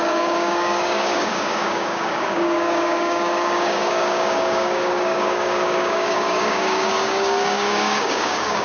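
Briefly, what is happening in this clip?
Nissan Skyline R32 GTS-T's turbocharged straight-six (RB20DET), heard from inside the cabin, driven hard around a circuit. The engine pitch climbs steadily through each gear, drops at each shift, and falls away under braking before climbing again.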